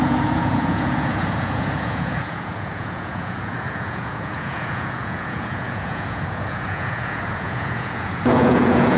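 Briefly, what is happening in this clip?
Vehicle engine and road traffic noise, a steady hum with low droning tones.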